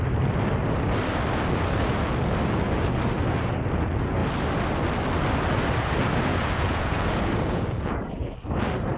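Steady wind buffeting on a GoPro Hero 7 Black's microphone during a mountain-bike ride, a dense low rumble that dips briefly about eight and a half seconds in.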